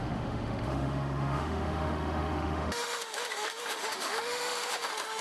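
John Deere 750C crawler dozer's diesel engine running, picking up revs about half a second in. About halfway through the sound turns abruptly thinner, to a rapid clatter with a slowly rising whine.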